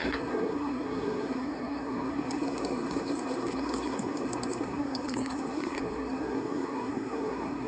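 Pot of rogan josh curry boiling steadily with a low bubbling, and a spice-and-water mixture poured into it from a bowl in the middle, adding splashing and crackle. A sharp clink just at the start.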